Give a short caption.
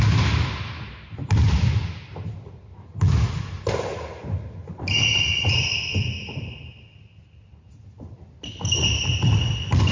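Basketball bouncing on a hardwood gym floor, dribbled in irregular runs, each bounce echoing in the hall. Sneakers squeak sharply on the floor several times during cuts.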